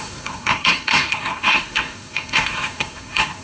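Light metallic clinks and taps from small steel parts being handled on a lathe headstock, a string of short sharp clicks at uneven intervals.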